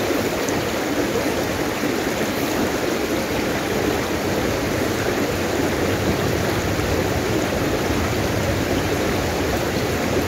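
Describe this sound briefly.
Small, shallow stream running over stones: a steady, even rush of water.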